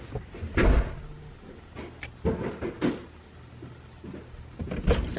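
A few dull thumps with rustling between them inside a parked car's cabin, the loudest about half a second in.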